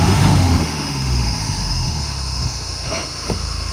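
Mahindra Thar's engine running and revving up and back down about half a second in, while the stuck vehicle is still in two-wheel drive. Two sharp clicks near the end.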